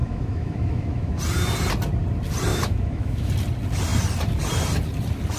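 A cordless drill or screw gun runs in several short spurts of a second or less, with a faint whine, as screws are driven at a rooftop HVAC unit's panel. A steady low rumble sits underneath.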